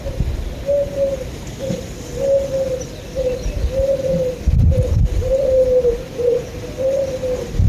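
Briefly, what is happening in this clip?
A bird calling outdoors.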